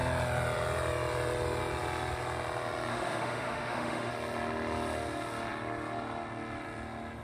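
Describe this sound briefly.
Paramotor engine and propeller at full power during a launch, its pitch sagging a little as it fades while the paramotor climbs away.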